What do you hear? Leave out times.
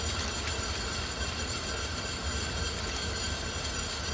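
Lookout Mountain Incline Railway funicular car coming down the track, a steady low rumble of the car and its running cable gear on the rails, with a few faint ticks.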